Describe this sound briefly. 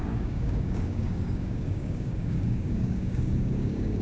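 Steady low rumble of street traffic on a busy city avenue.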